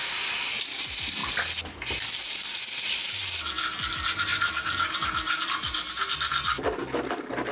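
Water running from a bathroom tap in two loud spells, then a toothbrush scrubbing teeth for about three seconds, with a faint steady tone under it.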